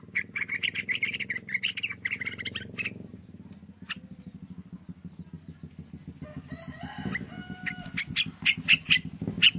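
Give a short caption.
Yellow-vented bulbul singing: a few separate sharp notes.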